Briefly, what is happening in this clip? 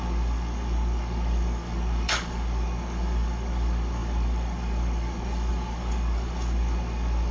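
Air conditioner running on full blast, a steady low hum.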